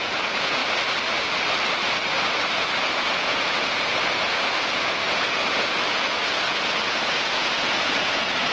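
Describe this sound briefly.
Mountain stream cascading over rock steps in a small waterfall.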